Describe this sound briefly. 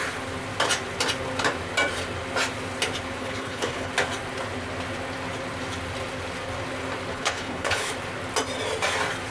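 A spatula scraping and knocking against a metal pot while stirring thick tomato chutney, with irregular clicks over a steady sizzle as the last of its water cooks off.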